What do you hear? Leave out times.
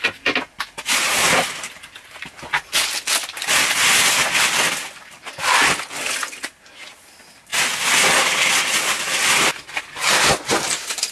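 Broom sweeping rubbish across a hard kitchen floor: repeated scraping strokes of the bristles, some long and some short and sharp, with crinkling plastic wrappers and rattling bits of debris pushed along.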